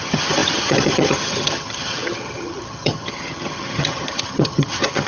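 Metal pizza wheel cutting rolled cookie dough on a wooden countertop: faint, scattered crunches and clicks as the blade goes through coarse bits of candi sugar in the dough.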